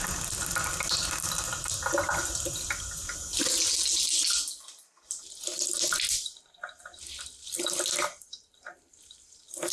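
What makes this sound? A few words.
water tap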